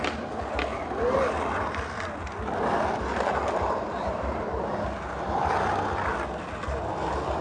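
Skateboard urethane wheels rolling and carving across a concrete bowl. The rolling noise swells and fades with each pass across the bowl, broken by a few sharp clacks of the board on the concrete, the loudest near the end.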